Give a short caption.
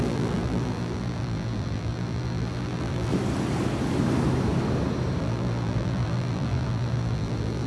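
Sea waves washing onto a beach.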